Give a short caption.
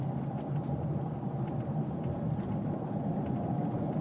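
Car engine and road noise heard from inside the cabin as the car climbs a hill: a steady low rumble with a few faint clicks.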